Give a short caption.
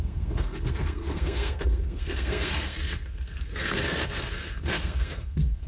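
Irregular rustling and crinkling noise.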